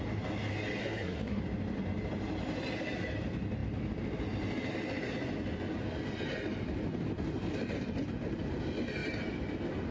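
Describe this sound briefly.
Canadian Pacific freight train cars rolling past close by: a steady heavy rumble of wheels on rail with clickety-clack.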